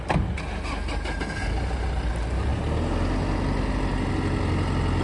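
Mahindra Bolero diesel engines running under load as the two SUVs pull against each other on a tow strap; the engine note rises about one and a half seconds in and then holds steady. A single sharp knock comes just under half a second in.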